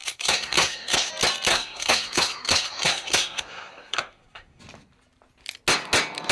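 Rapid string of lever-action rifle shots at steel targets, each hit followed by the steel plates ringing, then after a pause of about a second and a half the first quick shots from a single-action revolver at the steel.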